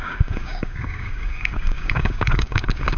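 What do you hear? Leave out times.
Rapid, irregular clicks and knocks over a rumble from a GoPro strapped to a Border Terrier as it moves about: claws on a tiled floor and the camera housing jostling on the dog's back.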